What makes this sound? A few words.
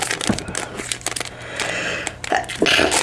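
puzzle cube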